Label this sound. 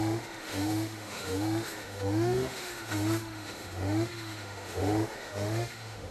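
brushcutter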